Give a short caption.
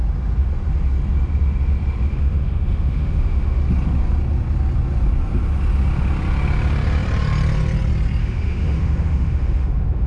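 Car being driven through city streets: a steady low rumble of engine and road noise.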